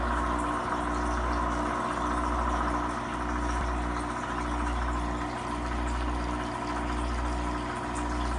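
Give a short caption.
Aquarium pump running.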